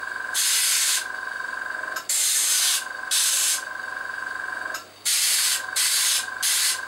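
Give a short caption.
Dual-action airbrush spraying black acrylic paint in many short bursts of hiss.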